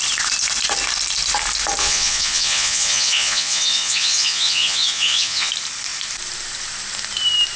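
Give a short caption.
Sliced garlic frying in hot oil in a pan.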